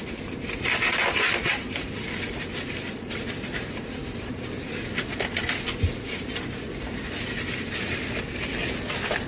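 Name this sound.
plastic gloves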